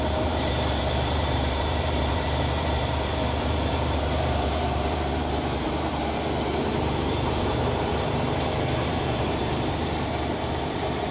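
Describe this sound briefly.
Belt-driven flour mill (atta chakki) running steadily under its electric motor, grinding grain fed from the hopper, with a constant low hum.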